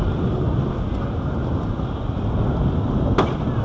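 Wooden roller coaster train rolling slowly along the track, a steady rumble of wheels on wood with one sharp clack about three and a half seconds in.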